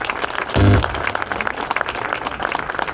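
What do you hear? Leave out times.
Audience applauding: many hands clapping in a dense, continuous patter.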